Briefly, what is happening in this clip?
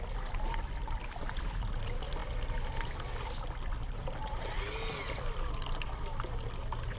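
Steady running water, a continuous pouring, trickling wash.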